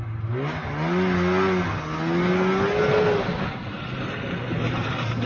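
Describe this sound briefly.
Two-stroke snowmobile engines running on a trail ride.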